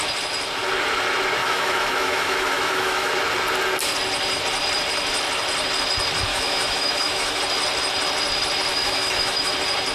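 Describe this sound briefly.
Metal lathe running under power, its gear train and feed drive whirring steadily while a threading tool cuts passes on a steel part.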